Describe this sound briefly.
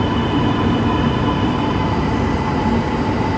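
E2 and E3 series Shinkansen coupled trainset pulling out along the platform and gathering speed: a steady rumble of the train running.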